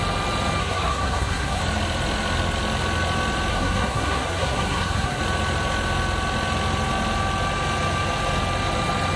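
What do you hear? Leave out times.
Fiat 480 tractor's three-cylinder diesel engine running steadily under load, driving a wheat thresher by its shaft. Together they make a continuous low rumble with a high whine that wavers slightly in pitch.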